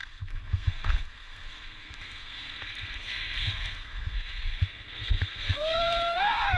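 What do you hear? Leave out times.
Skis sliding and scraping over packed spring snow, with wind rumbling on the GoPro's microphone and several sharp thumps as the skier rides over rollers and bumps.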